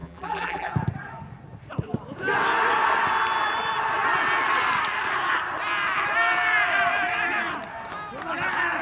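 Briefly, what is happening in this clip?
A few sharp thuds of a football being played.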